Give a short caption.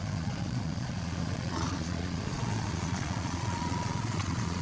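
Motorbike traffic passing close by on the road: a steady engine and road noise.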